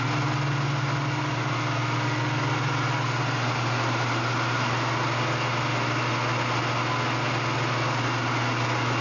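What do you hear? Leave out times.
Alternator test stand running, its drive turning a belt-driven automotive alternator.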